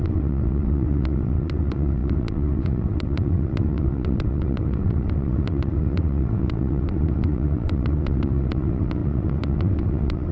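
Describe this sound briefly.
Steady low road and engine rumble inside a car cabin cruising at highway speed, with scattered light ticks throughout.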